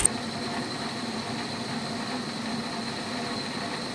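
Metal lathe running steadily: a constant hum with a faint high whine. A brief rattle at the very start cuts off abruptly.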